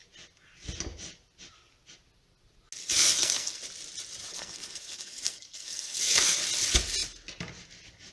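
A metal spoon knocks and scrapes in a plastic bowl of crumbly dough about a second in. Then comes about four seconds of loud plastic-bag rustling and crinkling, ending in a thud.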